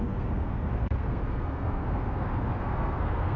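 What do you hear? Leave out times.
A car driving at expressway speed, heard from a camera mounted outside the car: steady road, tyre and wind noise with the engine's low hum rising and falling now and then.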